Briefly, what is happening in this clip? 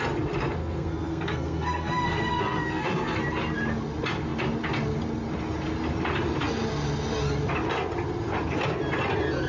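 Caterpillar crawler excavator's diesel engine running steadily while the bucket scrapes and digs the dirt fill.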